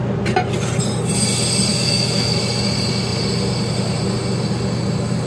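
A sharp click as a tiny hole is pierced in an unopened aluminium soda can, then a high-pitched hiss of the pressurized, carbonated soda spraying out through the pinhole, fading slowly.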